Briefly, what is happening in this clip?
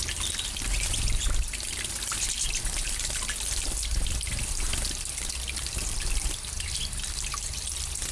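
European goldfinches bathing in a shallow pool: water splashing and trickling as they flap and dip.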